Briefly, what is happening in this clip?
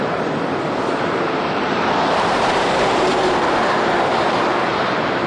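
Highway traffic passing close at speed, one vehicle after another, each whoosh of tyres and wind swelling and fading as it goes by.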